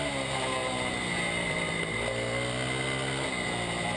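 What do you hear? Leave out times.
Small single-cylinder four-stroke engine of a Honda XR/CRF100-class race bike at full race pace, revving up and dropping in pitch at each upshift.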